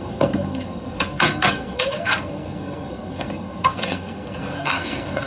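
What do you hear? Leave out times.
Metal slotted spoon knocking and scraping against a metal cooking pot as greens are stirred: irregular clinks.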